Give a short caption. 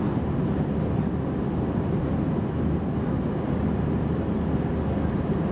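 Steady low roar of jet airliner cabin noise heard from a window seat of an Airbus A320 climbing out after takeoff: its IAE V2500 turbofans at climb power and the rush of air along the fuselage.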